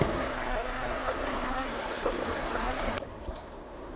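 Steady rush of a river running through a snowy wetland, with a few faint short chirps over it. It cuts off abruptly about three seconds in, leaving a much quieter background.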